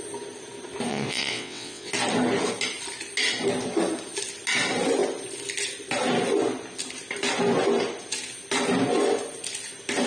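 Metal spoon stirring thick khichuri in an aluminium pot, scraping and clinking against the pot's sides in repeated strokes about once a second, starting about one and a half seconds in.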